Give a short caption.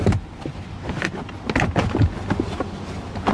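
A Honda all-season rubber floor mat being handled and laid into a minivan footwell.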